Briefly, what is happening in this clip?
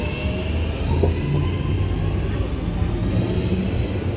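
Class 323 electric multiple unit pulling away, its traction motors whining in a stack of tones that rise steadily in pitch as it accelerates. Under the whine there is wheel-on-rail rumble, and above it a steady high hiss.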